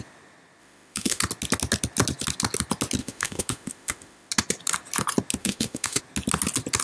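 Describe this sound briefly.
Typing on a computer keyboard.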